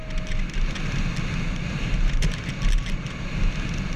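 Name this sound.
BMX bike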